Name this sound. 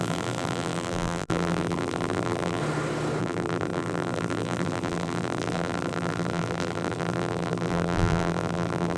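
machine hum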